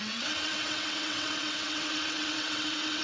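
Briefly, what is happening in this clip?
Ryobi cordless drill spinning a 1/16-inch bit into the metal hood of a diecast toy car.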